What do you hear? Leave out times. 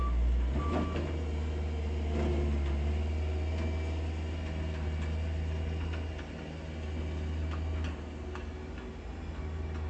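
Bobcat skid-steer loader's diesel engine running steadily under load.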